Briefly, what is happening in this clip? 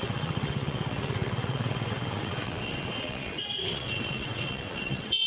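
Busy street traffic.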